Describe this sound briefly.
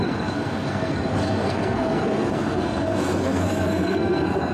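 Stadler Variobahn low-floor trams running on street track, heard in separate shots.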